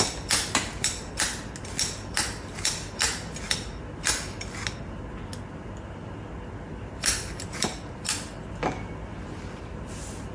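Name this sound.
tufting gun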